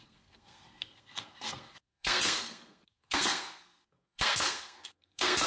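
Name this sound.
nail gun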